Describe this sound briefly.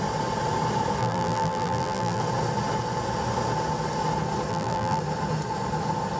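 Home-built waste oil burner running steadily on forced air: a constant motorised hum from the air blower with the rush of the burning fuel underneath. It is just catching on the waste oil after a wood preheat.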